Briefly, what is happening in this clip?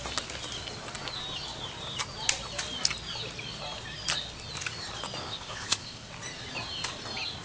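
Birds chirping: short, high, falling chirps repeated many times, with sharp clicks here and there.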